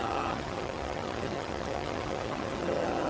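Small mountain stream rushing steadily. Two brief pitched sounds break through: a short high note right at the start and a lower, slightly louder hum about three seconds in.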